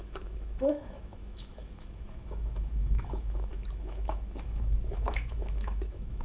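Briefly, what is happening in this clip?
Close-miked eating of mutton curry and rice by hand: biting and chewing with wet mouth clicks and lip smacks, scattered irregularly.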